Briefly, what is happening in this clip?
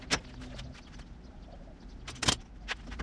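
Irregular metal clinks, taps and knocks from hand work on a golf cart buggy's front end.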